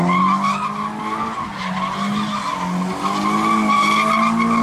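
Car spinning donuts, tyres squealing without a break while the engine note rises and falls with the throttle.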